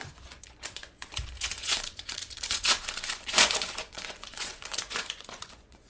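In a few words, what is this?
cellophane wrapper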